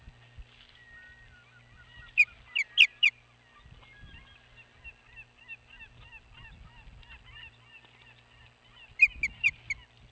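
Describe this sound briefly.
Ospreys calling at the nest.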